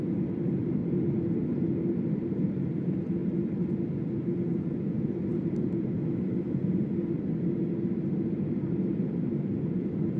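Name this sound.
airplane cabin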